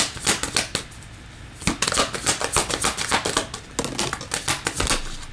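Tarot cards being shuffled by hand: a run of crisp, irregular clicks and slaps, several a second, with a brief pause about a second in.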